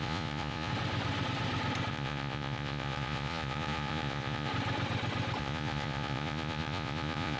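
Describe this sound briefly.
Triumph Bonneville T120's parallel-twin engine running steadily at an even pitch, with no revving or gear changes.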